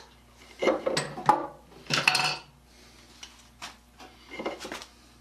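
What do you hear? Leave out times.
Hand tools being handled and set down on a wooden workbench: scattered metal clinks and knocks.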